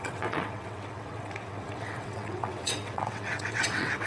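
Kitchen knife slicing through a nori-wrapped sushi roll, its blade knocking lightly on a plastic cutting board: a few scattered short clicks, the sharpest about half a second in.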